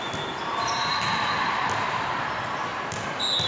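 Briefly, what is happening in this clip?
Busy indoor volleyball hall: sharp thuds of balls being hit and bounced on the courts, short high shoe squeaks on the court surface, and a steady murmur of voices.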